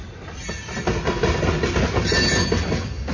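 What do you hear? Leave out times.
Freight cars rolling past, their wheels banging over a railroad diamond crossing in repeated clusters of heavy clacks, with brief wheel squeals.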